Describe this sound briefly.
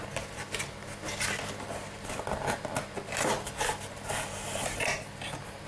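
Cardboard mouse box being opened by hand.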